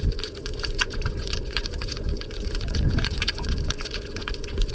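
Underwater sound over a rocky reef: a steady crackle of sharp, irregular clicks from snapping shrimp, over a low rumble of water that swells and eases every second or so.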